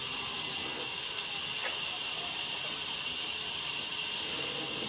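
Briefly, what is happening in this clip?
Large band saw running and cutting through a wooden slab fed by hand: a steady, hissing rasp of the blade.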